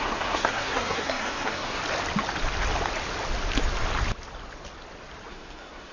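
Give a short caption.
Small wind-driven lake waves lapping and washing against a stony shoreline, a steady rushing splash.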